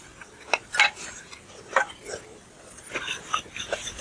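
Knife cutting through a green bell pepper held in the hand: a few crisp snaps about a second apart, then quicker, fainter clicking near the end.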